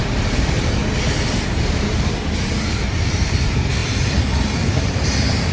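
Heritage passenger carriages rolling past close by: a steady rumble of steel wheels on the rails, with a higher hiss that swells and fades as the carriages go by.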